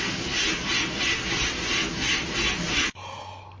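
Stuffing machine blowing fibre filling through its metal tube into a plush toy cat: a steady rush of air with a flutter about four times a second, cutting off suddenly about three seconds in.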